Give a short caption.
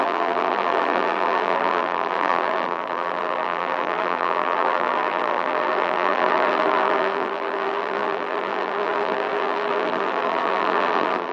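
Steady wind and road noise of a Honda Helix CN250 scooter cruising at about 55 mph, with its 250 cc single-cylinder engine humming quietly underneath at light throttle on a slight downhill.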